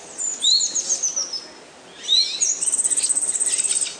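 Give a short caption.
Wild birds calling: a run of sharp, high chirps and short down-slurred notes.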